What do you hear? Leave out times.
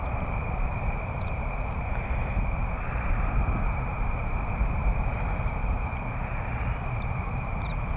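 Night ambience of insects trilling steadily in one unbroken high note, over a constant low rumble.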